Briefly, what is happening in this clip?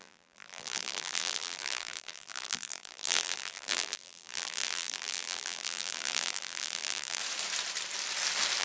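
Thin clear plastic bag crinkling as it is handled and pulled off a cardboard box.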